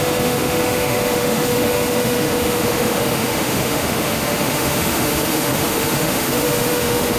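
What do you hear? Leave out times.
Steady cockpit noise of a KC-135 Stratotanker landing.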